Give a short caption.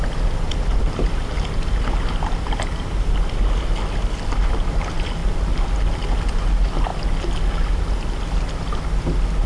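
Kayak being paddled on a lake: a low wind rumble on the microphone under light splashing of water, with a few light knocks.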